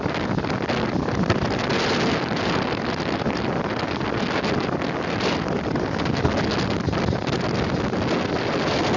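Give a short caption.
Stormy Baltic Sea surf breaking and washing up a sandy beach, with strong wind blowing across the microphone, in a loud, steady rush of noise.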